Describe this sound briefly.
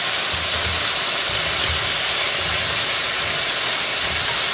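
Vegetables sizzling in a hot wok of sauce as they are tipped in: a steady, even hiss.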